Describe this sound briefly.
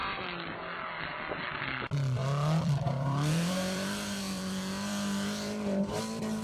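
Off-road trophy buggy's engine running hard under load as the buggy churns through deep mud.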